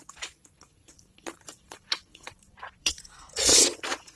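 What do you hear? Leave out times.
Close-miked eating: chewing and crunching of food, many short wet clicks in quick, uneven succession, with a few louder, longer noisy bursts spread through.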